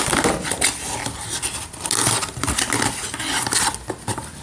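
A cardboard medicine box being opened and handled by hand: its flaps and grey paperboard insert rustle and scrape irregularly, with one sharp crack about two seconds in. The handling dies down near the end.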